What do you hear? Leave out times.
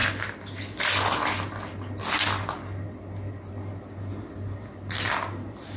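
Water splashed in about five separate pours onto a cotton bedsheet spread on a floor.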